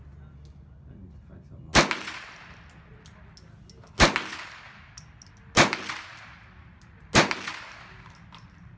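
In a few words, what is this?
gunshot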